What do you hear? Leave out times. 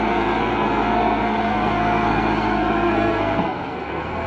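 Massey Ferguson 385 tractor's four-cylinder diesel engine running steadily under load while its front blade pushes soil.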